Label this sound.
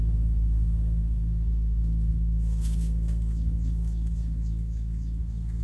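fowl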